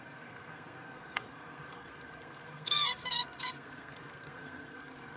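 Two light metallic clinks of a wrench on the puller screws, then three short high squeaks in quick succession as a puller screw is turned against the gearbox shaft sprocket, over a steady background hum.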